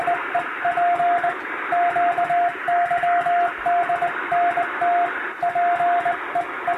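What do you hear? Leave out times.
Hand-keyed Morse code in English letters, sent as five-letter code groups: a single steady beep keyed on and off in dots and dashes from the radio, over a constant hiss of radio noise.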